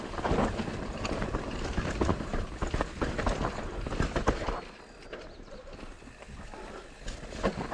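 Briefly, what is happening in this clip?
Intense Tazer MX Pro electric mountain bike riding fast down a rough dirt-and-rock trail: tyres crunching over gravel and the bike rattling and knocking over bumps.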